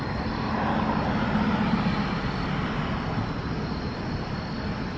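Helicopter heard as a steady rushing drone with a low hum, swelling between about a half and two and a half seconds in and then easing.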